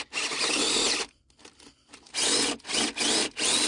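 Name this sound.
power drill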